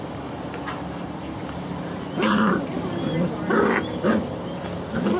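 German Shorthaired Pointer puppies making short play growls and yips, about half a dozen brief calls in the second half, the last one loudest.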